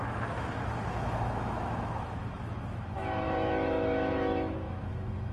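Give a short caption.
An approaching Union Pacific freight locomotive sounds its horn in four blasts for the grade crossing.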